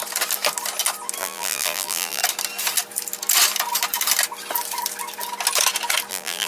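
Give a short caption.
Blue shipping tape being peeled off a printer's plastic casing.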